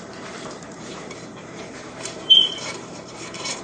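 Close-up chewing of dry cornstarch, with faint crisp crunching. About halfway through, a single sharp clink of the metal spoon rings briefly.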